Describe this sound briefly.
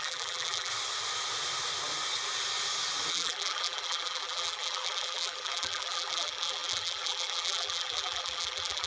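Sawmill band saw blade running through a timber board, a loud, steady, high hissing whine of the blade cutting wood.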